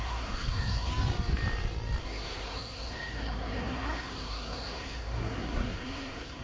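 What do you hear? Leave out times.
Align T-Rex 700N radio-controlled helicopter in 3D aerobatic flight. Its two-stroke nitro engine and rotors whine continuously, the pitch rising and falling again and again as it flips and tumbles overhead.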